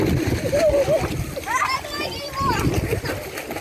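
Soft background chatter of people at the water's edge, with light splashing of shallow water.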